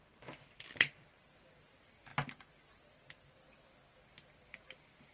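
A few short, sharp clicks from a handheld lighter being worked to light a candle. The loudest click comes about a second in and another near the middle, with fainter ticks between them.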